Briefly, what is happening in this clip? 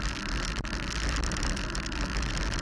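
Wind rushing over the camera microphone, with tyre noise on the road surface, during a fast bicycle descent.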